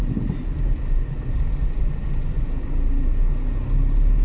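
Low, steady rumble of a car's engine and tyres as it drives slowly, heard from inside the cabin.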